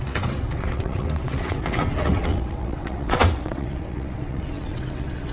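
Plastic wheelie bin being shifted across concrete, its wheels and body scraping in a few short bursts, with one sharper knock about three and a half seconds in. A steady low rumble runs underneath.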